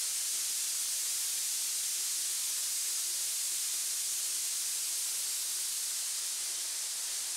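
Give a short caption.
N gauge model trains running on the track: a steady hiss of small wheels rolling on rail, with a faint motor hum underneath.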